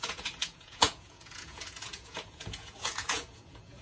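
Irregular sharp clicks and taps of kitchen utensils during cooking, the sharpest about a second in and a quick cluster about three seconds in.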